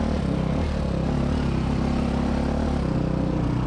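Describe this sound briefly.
A KTM enduro dirt bike's engine running and being revved as it rides along a rough trail, its pitch rising and falling with the throttle, with wind noise on the helmet-mounted microphone.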